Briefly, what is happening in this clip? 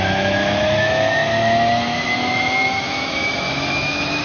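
Stock 3.6-litre LLT V6 of a fifth-generation Chevrolet Camaro revving under load on a chassis dyno.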